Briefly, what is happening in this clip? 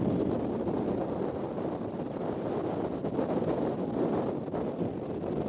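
Wind buffeting the microphone in a steady, gusty rush, with indistinct voices from spectators underneath.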